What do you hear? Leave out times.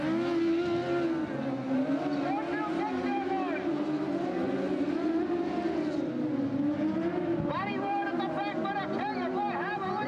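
Several speedway sidecar racing engines running hard around the track, their notes rising and falling continually as they rev and back off through the turns and pass by.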